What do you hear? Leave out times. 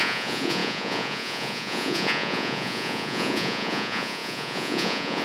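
Planet G Creaser Gold programmable creasing machine running as printed card sheets are fed through and creased.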